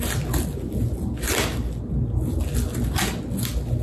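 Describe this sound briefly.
Plastic cling film crinkling and crackling in irregular rustles as it is slit with a knife and peeled off a wrapped raw pork roll.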